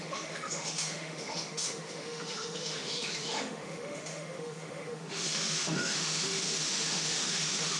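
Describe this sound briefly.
Kitchen work sounds: scattered clinks and knocks of pans and utensils over a steady low hum.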